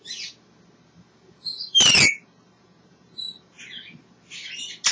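African grey parrot calling in short, separate bursts: a brief call, then a loud whistle-like call that slides in pitch, a few softer chirps, and another loud, sharp call near the end.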